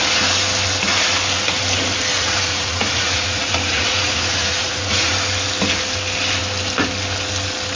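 Chicken and potato chunks sizzling as they fry in masala in a pot, with a spatula stirring them and scraping and knocking against the pot now and then. The sizzle drops away abruptly near the end.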